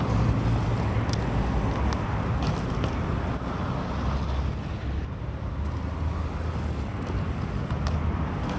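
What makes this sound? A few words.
traffic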